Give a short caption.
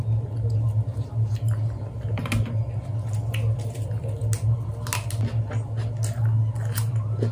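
Close-up chewing and crunching of lettuce wraps filled with spicy stir-fried pork, with many short crisp crunches throughout. A steady low hum runs underneath.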